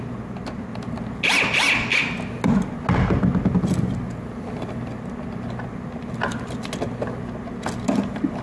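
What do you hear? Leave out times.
Hand work on a new 3-way light switch and its wires: scattered small clicks and rattles.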